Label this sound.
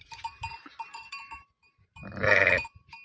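sheep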